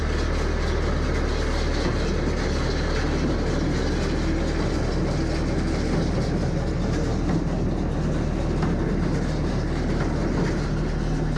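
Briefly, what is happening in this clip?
Massey Ferguson 254S tractor running with the Welger WSA 350 small-bale baler hitched behind it, a steady engine note under dense mechanical clatter.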